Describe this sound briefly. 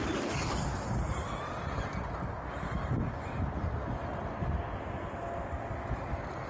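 Road vehicle noise: a steady low rumble.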